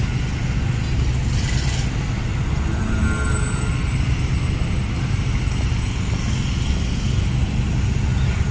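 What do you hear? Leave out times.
Radio-controlled model airplane's motor and propeller whining in flight, the pitch rising and falling several times as it passes back and forth. Underneath is wind rumble on the microphone.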